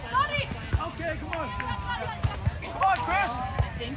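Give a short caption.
A grass volleyball rally: several sharp smacks of hands and forearms hitting the ball, with players shouting calls to each other between the contacts.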